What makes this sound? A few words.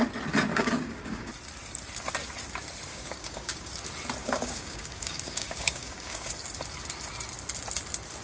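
frying pan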